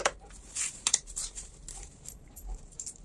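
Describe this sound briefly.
Small metallic clicks, taps and rattles of hand tools and bolts as a motorcycle fuel tank is bolted down and tightened.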